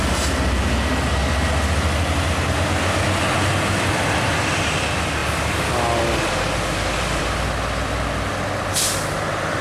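Diesel trucks and motorcycles passing on a road: a steady low engine drone with tyre noise that changes about six seconds in, and a short sharp hiss about nine seconds in.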